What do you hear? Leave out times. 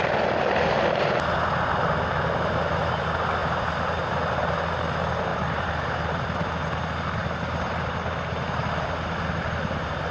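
Military helicopters running.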